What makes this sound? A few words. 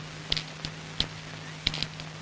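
taps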